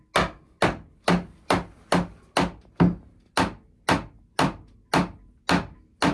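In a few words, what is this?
wood knocking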